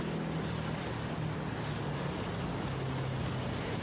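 Steady rumble of city road traffic with a low hum.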